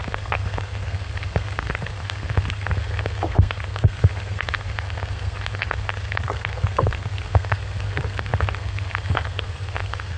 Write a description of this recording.
Hydrophone recording in ditch of frozen water